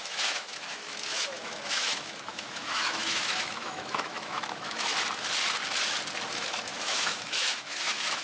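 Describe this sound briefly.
Plastic food packaging being handled: a takeaway tray and its sealing film crinkling and crackling rapidly.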